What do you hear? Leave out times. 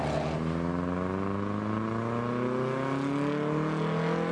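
Engine of a classic Datsun coupe accelerating away in one long, steadily rising pull.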